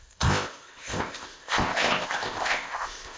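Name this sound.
hammer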